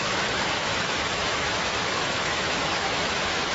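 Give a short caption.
Steady rainfall hiss, even and unbroken, with no distinct drops or pauses.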